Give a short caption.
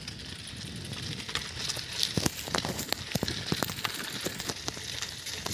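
Footsteps on a dirt woodland path, with irregular sharp clicks and a low rumble from the phone being carried while walking.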